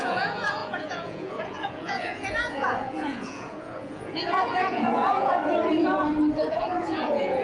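A crowd of worshippers talking over one another at a temple shrine, many voices at once with no single speaker standing out; it grows louder about four and a half seconds in.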